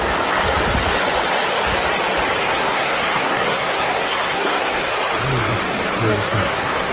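Steady rushing of a stream running over stones.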